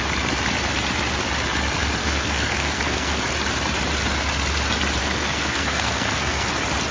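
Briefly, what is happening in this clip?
Heavy rain falling steadily on trees, foliage and waterlogged ground.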